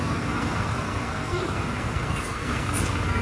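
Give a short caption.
A city bus engine idling close by, a steady low rumble.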